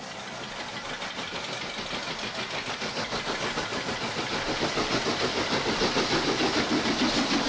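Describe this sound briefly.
Small diesel shunter's engine running with a knocking beat.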